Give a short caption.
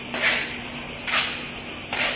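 Steady high-pitched insect chorus.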